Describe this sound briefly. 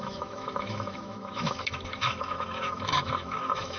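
Water rushing and bubbling around an underwater fishing camera lowered on a line, with irregular clicks and knocks and a faint steady whine.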